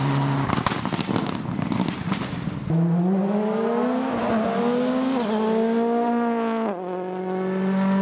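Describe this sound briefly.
Rally cars driven flat out one after another.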